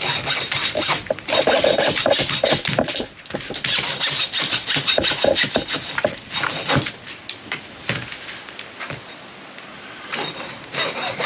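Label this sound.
hacksaw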